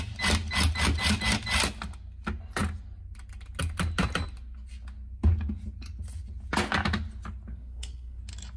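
Cordless impact wrench hammering in rapid blows for about two seconds, undoing the nut on the drive sprocket of an ATV rear gearbox output shaft. Then scattered metal clinks and knocks, one sharp knock about five and a half seconds in, as the loosened nut and sprocket are handled.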